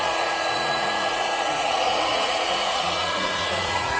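Small electric air pump running steadily, blowing air into an inflatable car mattress: an even whoosh with a thin motor whine.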